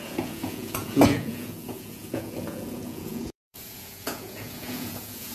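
Crumbled fish roe frying in oil in a metal kadai on low flame, sizzling steadily, while a spatula stirs and scrapes against the pan several times. The sound drops out for a moment just past halfway.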